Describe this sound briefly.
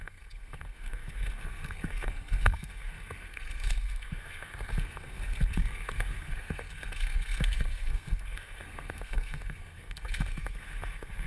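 Downhill mountain bike descending a rocky dirt trail, heard from a helmet-mounted camera: tyres running over loose dirt and stones and the bike rattling over bumps in an uneven stream of knocks, over a constant low rumble of wind buffeting the microphone.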